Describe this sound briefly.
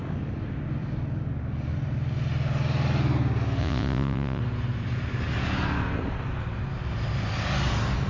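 A procession of motorcycles riding past one after another, their engines rumbling in a dense low drone. Individual bikes' engine notes swell and drop in pitch as they go by.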